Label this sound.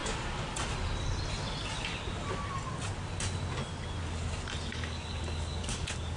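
shovel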